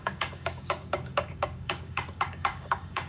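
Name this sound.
clicks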